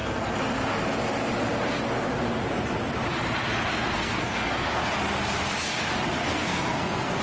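Hino SG 260 TI fuel tanker truck driving by on a road: its diesel engine running under steady tyre and traffic noise.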